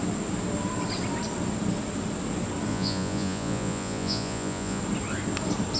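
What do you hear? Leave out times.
Outdoor ambience of a steady, high insect drone with scattered short chirps.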